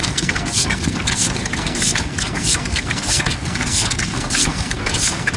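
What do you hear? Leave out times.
Yanmar Diesel Type HC 10 hp single-cylinder diesel engine (around 1950) running slowly and evenly.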